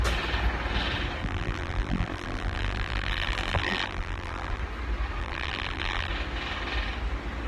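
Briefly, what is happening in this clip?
Domestic cat purring: a steady low rumble.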